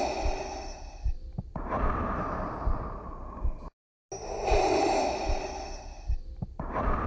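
Darth Vader's respirator breathing: slow mechanical inhales and exhales of about two seconds each, with a faint low thump repeating beneath. The sound drops out completely for a moment a little past the middle.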